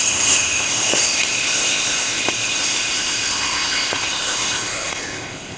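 Angle grinder running with a steady high whine while its disc cuts a 45-degree bevel along the edge of a porcelain floor tile, with a few sharp ticks; about four and a half seconds in it is switched off and the whine fades away.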